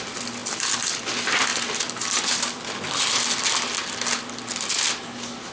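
Pages of a Bible being leafed through by hand, a run of paper rustles and swishes as the passage is searched for.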